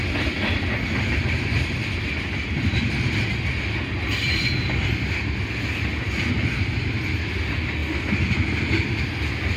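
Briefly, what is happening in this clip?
Freight train of tank cars rolling past.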